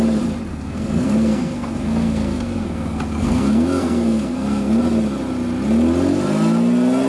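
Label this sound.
car engine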